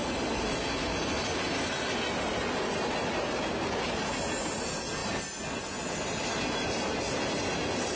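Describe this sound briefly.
Mixed freight cars (boxcars, covered hoppers, tank cars) rolling past close by.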